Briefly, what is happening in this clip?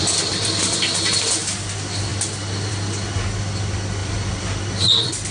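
CNC lathe turning a metal part.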